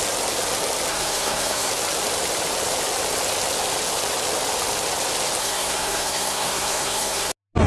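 A steady, even water hiss, mostly high-pitched with almost no low rumble. It cuts off suddenly near the end, and after a brief gap a much louder noise begins.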